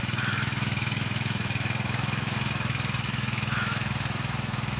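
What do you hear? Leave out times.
Zimbru 6559 7 hp motor hoe's engine running steadily under load as it plows a furrow in hard ground, heard from a distance and fading slightly as it moves away.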